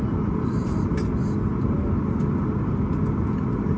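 Steady low rumble heard inside the cabin of a Boeing 737 MAX 8 airliner on the ground, its CFM LEAP-1B turbofan engines at idle before takeoff. A few faint clicks about half a second in.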